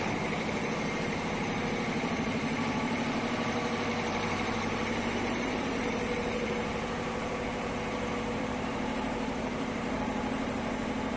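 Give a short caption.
ELGi reciprocating piston air compressor, driven by an electric motor, running steadily with an even mechanical drone.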